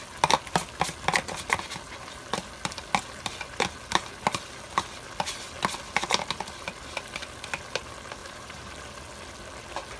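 Sour cream being emptied from a plastic tub into a stainless steel pot of beef and mushrooms: a run of irregular sharp clicks and taps that thins out near the end, over a faint steady sizzle from the pot on medium heat.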